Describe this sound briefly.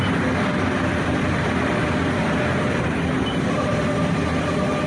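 A 1993 Mori Seiki MV-Junior CNC vertical machining center, powered up, giving a steady machine hum.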